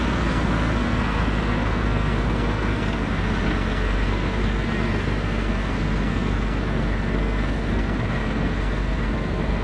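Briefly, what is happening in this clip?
Heavy diesel engines of loaded Kenworth dump trucks with pup trailers, running steadily and loud as the trucks pull out of the rock site at low speed.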